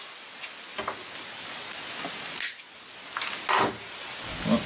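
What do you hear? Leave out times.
Sharp snaps of plastic zip ties being cut with a hand tool, with light handling rustle between them.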